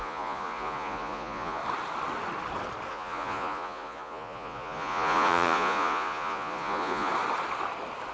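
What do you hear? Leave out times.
Sea waves washing in.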